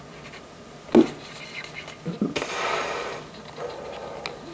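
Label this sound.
camera handling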